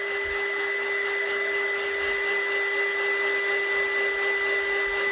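Heat gun blowing steadily, a constant rush of air with a steady hum and a high whine, drying a fresh layer of shimmer ink spray on a tumbler.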